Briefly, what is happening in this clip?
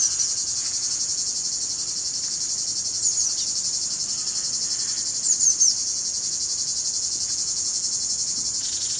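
High, cricket-like chirring.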